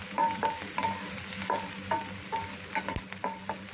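A wooden spatula knocks and scrapes against a non-stick frying pan about three times a second as vegetables are stir-fried in ghee. Each stroke leaves a brief ring from the pan, over a faint sizzle. One sharper knock comes about three seconds in.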